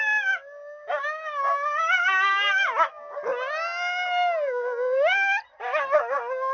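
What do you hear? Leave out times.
Coyote howling and yipping.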